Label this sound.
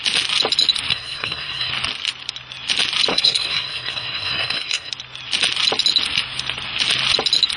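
chain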